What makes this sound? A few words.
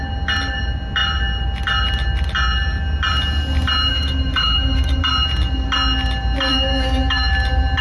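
train bell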